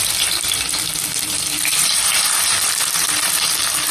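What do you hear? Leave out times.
Chicken frying in hot oil in a wok: a steady sizzle, with a few light knocks and scrapes of a slotted spoon against the pan.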